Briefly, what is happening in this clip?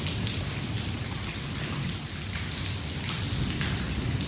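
Heavy sudden downpour: rain falling steadily, with many separate drops ticking close by over a low rumble.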